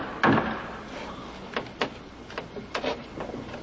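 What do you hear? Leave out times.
Irregular wooden knocks and thuds on a guillotine's plank scaffold, from footsteps and handling on the boards.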